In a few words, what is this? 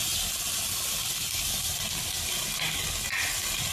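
knife chopping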